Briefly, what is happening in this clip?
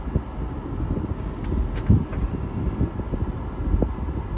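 The 6.4 Power Stroke V8 turbo-diesel of a 2008 Ford F550 running, heard from inside the cab as a steady low rumble with scattered small knocks and rattles.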